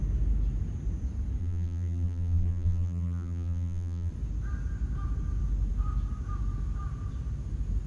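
A crow cawing several times in a quick series in the middle, over a steady low rumble.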